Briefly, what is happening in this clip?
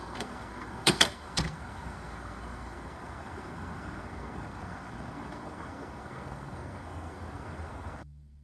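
Motel room door handle and latch working as the door is opened and shut.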